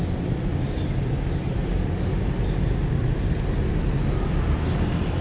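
Steady low rumble of road traffic on the bridge overhead, with faint short high chirps now and then.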